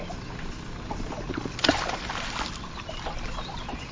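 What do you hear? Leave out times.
Small fishing boat sitting on the water: a low rumble with light water sounds, broken by a few brief knocks and rustles from gear being handled aboard.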